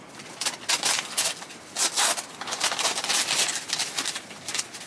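Rustling and scratching of soft white packing material as a plant is unwrapped by hand, in a run of short irregular rustles.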